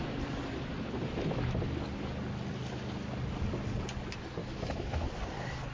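Wind buffeting the microphone and water lapping against a bass boat's hull, under a steady low hum, with a few light knocks from handling in the boat.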